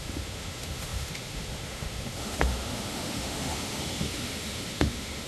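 Footsteps on the trail and wooden stair steps: a few sharp knocks, the loudest about halfway through and two more near the end, over a steady rushing hiss of a mountain stream.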